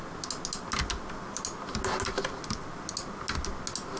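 Computer keyboard keys clacking in short, irregular clusters as shortcuts are pressed, mixed with mouse clicks.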